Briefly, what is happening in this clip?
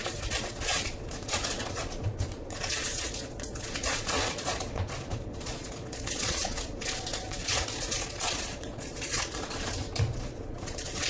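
Foil trading-card pack wrappers (Topps Chrome packs) crinkling and crackling as they are handled and opened by hand, with a few sharper snaps.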